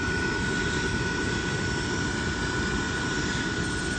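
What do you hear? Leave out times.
Steady whir of the electric blower fans that keep Halloween yard inflatables inflated, a constant low rush with a thin high whine held on one pitch.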